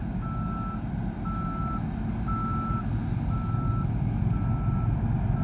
Mont-Saint-Guibert, Belgique - Combine harvester
A combine harvester in the fields, harvesting the wheat.